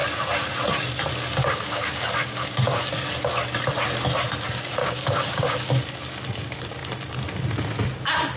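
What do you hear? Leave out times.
Wooden spoon stirring tomato sauce that sizzles in a pot over heat: a steady frying hiss with scattered sharp clicks and knocks of the spoon and popping sauce.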